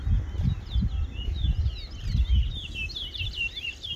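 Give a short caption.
Caged towa-towa (chestnut-bellied seed finch) singing: a continuous fast run of high chirped and whistled notes that slide up and down.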